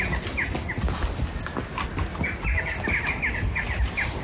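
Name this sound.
bird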